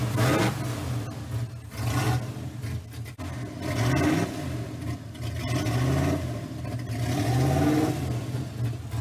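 Loud 1983 Camaro V8 with open exhaust headers, running just after start-up with the throttle blipped several times, each rev rising and falling back to idle.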